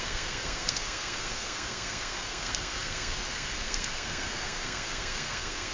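A handful of faint computer mouse clicks, two of them quick pairs, over a steady low hum and hiss from the recording.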